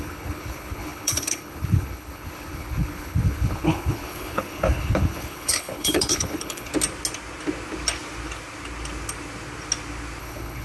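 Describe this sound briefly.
Irregular clicks, taps and dull knocks of hand tools on metal as bolts on the engine fan and water pump are tightened.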